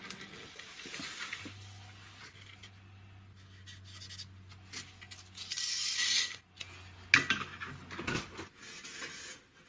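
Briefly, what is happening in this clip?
Square steel tubes being handled on a plywood workbench: irregular metallic clanks, knocks and scrapes as the tubes are set down, shifted and slid against each other and the wood.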